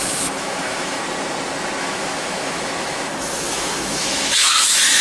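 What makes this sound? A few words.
spray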